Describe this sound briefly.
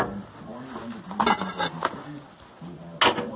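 Metal tools knocking and scraping against a GM A-body's front coil spring and lower control arm as the spring is pried toward its pocket: a string of separate clanks and scrapes.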